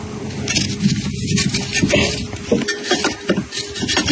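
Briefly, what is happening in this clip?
Hand tools and metal parts being worked on a Volvo tie rod end.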